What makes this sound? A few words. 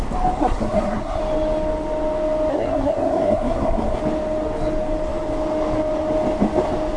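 train horn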